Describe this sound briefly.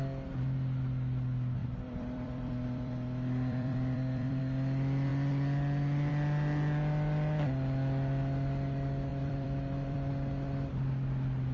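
Yamaha Tracer 900 GT's inline three-cylinder engine through an Akrapovic titanium full exhaust with the dB killer removed, heard from the rider's seat while riding. The engine pitch climbs under acceleration and drops at each of three upshifts.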